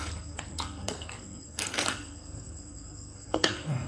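Crickets chirping in a steady high trill, with irregular sharp clicks and rustles of a plastic takeaway food box being handled during eating.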